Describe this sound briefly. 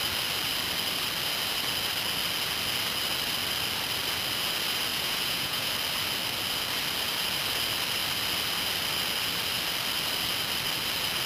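Kawasaki ZR-7S motorcycle riding at speed: a loud, steady rush of wind over the camera's microphone, with the bike's engine and road noise blended in and no change in level.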